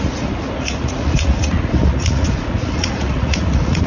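Barber's hair-cutting scissors snipping hair, eight or so crisp snips at uneven spacing of about two a second, over a low steady background rumble.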